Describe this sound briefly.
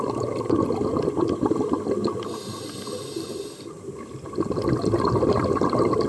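Scuba diver breathing through a regulator underwater: a short hissing inhale.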